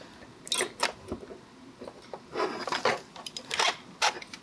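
3D-printed plastic blaster parts clicking, knocking and scraping against one another as housing pieces are slid together along their dovetails: scattered sharp clicks, with a brief scrape about two and a half seconds in.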